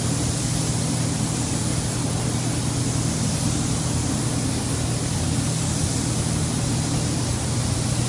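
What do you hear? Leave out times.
Compressed-air gravity-feed spray gun hissing steadily as it sprays paint onto a car body, over a steady low hum.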